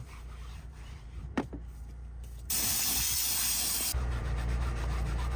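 Compressed-air blow gun blasting air over a car seat: a loud hiss about three seconds in that lasts about a second and a half and cuts off sharply. A steady low hum follows.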